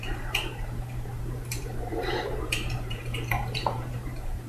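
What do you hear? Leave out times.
Irregular clicking of a computer keyboard being typed on, in short uneven runs, over a steady low electrical hum.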